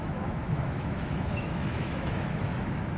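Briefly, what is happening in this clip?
Steady background noise of an indoor gym: an even low hum with hiss, no speech.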